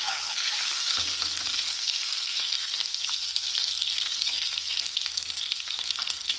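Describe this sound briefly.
Whole peeled hard-boiled eggs frying in hot oil in a nonstick pan: a steady sizzle with fine crackling.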